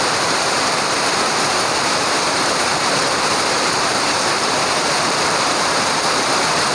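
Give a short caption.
Chicks peeping in rapid high chirps, each sliding downward, over a steady hiss of rain.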